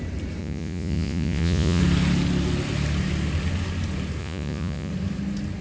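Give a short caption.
Heavy rain falling steadily.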